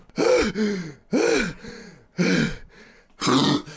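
A man's voice clearing his throat, four short throat-clearing sounds about a second apart, as if readying his voice before a line.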